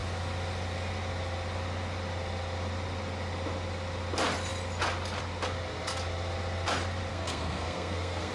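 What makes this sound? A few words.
excavator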